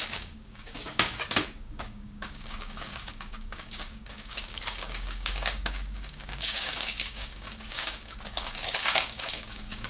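Cellophane shrink-wrap crinkling and crackling as it is peeled off a plastic CD jewel case, with small clicks from handling the case. The crinkling is loudest about seven and again about nine seconds in.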